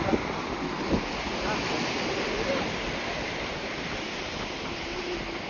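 Surf washing onto a sandy beach with steady wind on the microphone, and one brief knock about half a second in.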